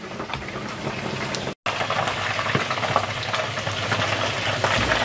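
Chicken wings deep-frying in hot oil in an electric deep fryer, the oil bubbling and crackling steadily, about nine minutes into the fry. The sound breaks off for a moment about two seconds in and comes back a little louder.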